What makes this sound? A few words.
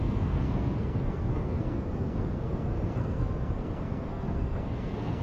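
sea waves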